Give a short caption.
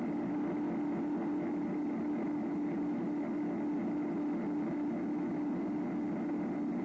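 Airliner engines droning steadily in flight, with a thin high whine above the drone.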